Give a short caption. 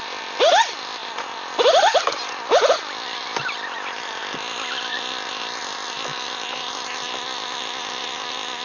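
Husqvarna T540 XP Mark III two-stroke top-handle chainsaw running: a few quick throttle blips.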